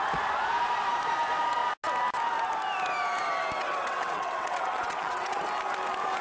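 A large crowd of spectators cheering at a fireworks display, many voices overlapping, with long shouts sliding up and down in pitch. The sound cuts out completely for an instant about two seconds in.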